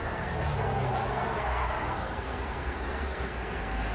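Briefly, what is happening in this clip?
City road traffic.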